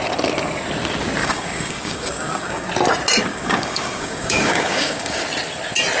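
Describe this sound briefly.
A sauce simmering and sizzling in an aluminium kadai, a steady bubbling hiss, while fried roti balls go in and a spatula knocks and clinks against the pan about half a dozen times.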